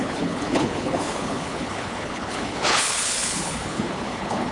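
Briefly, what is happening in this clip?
Cattle lorry reversing slowly with its diesel engine running and the livestock trailer rattling and clunking.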